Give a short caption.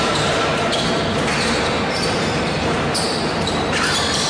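Sounds of basketball play in a gym: a basketball bouncing on the hardwood court amid the steady, echoing noise of the hall.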